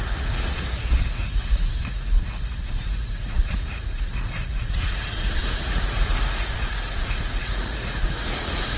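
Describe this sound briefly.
Wind buffeting the camera microphone with surf breaking and washing up the beach.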